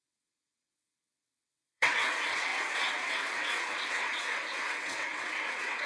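Silence, then about two seconds in, the applause of a large seated audience cuts in suddenly: many people clapping steadily.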